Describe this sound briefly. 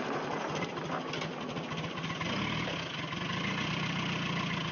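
Small old tractor's engine running as it pulls a loaded trailer.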